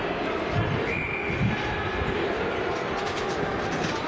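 Steady hubbub of a crowd moving and talking at once. A short high-pitched tone sounds about a second in.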